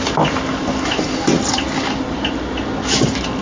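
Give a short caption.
A few scattered clicks and knocks of wood and tools being handled as a block of hardwood is set into a metal bench vise. There is no steady sawing.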